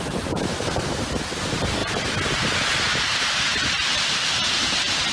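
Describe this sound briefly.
Heavy beach-break surf crashing and washing up a shingle beach, with strong wind buffeting the microphone.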